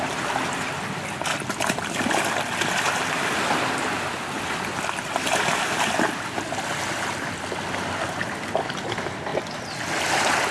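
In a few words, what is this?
water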